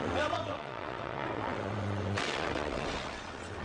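Combat footage sound: a brief voice about half a second in, a low steady hum, then a loud bang with echo about two and a half seconds in, and another bang at the very end. The bangs fit gunfire or a blast inside a building.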